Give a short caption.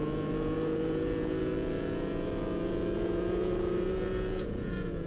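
Race car engine heard from inside the cockpit at high revs, revving up through the gears in long rising pulls with a brief break at each shift. Its pitch drops several times as the car brakes and downshifts for corners, over steady wind and road noise.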